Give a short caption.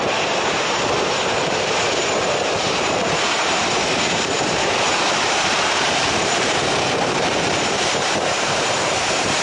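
Airbus A380's four Rolls-Royce Trent 900 turbofans running at taxi power: a steady jet rumble with a thin high whine.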